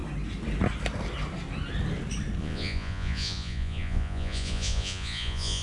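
Caged budgerigars chirping: many short, high calls, busier in the second half, over a low rumble on the microphone.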